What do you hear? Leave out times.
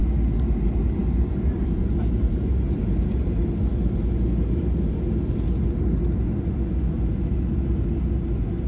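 Jet airliner's engines and wheels heard inside the cabin during the landing rollout: a loud, steady low rumble that eases slightly as the aircraft slows on the runway.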